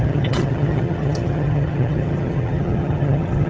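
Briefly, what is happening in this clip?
Truck cab interior.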